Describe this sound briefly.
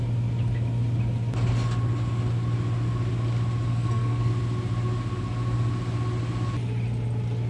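Diesel-electric locomotive running under power with a loud, steady low engine drone, heard from the locomotive's own outside walkway.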